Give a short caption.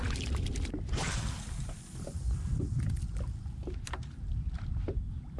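Water lapping and ticking against the hull of a small boat, with a steady low wind rumble on the microphone.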